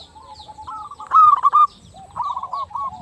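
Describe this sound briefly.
Zebra dove (perkutut) cooing.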